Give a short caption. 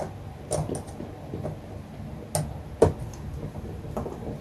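Hex driver tightening a small screw on an RC crawler's rear-axle suspension link.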